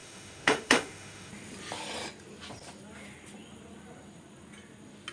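Two quick sharp knocks, most likely a wooden spatula against a frying pan holding cooked rice, about a second in. A brief scraping follows, then faint room tone with one small tick near the end.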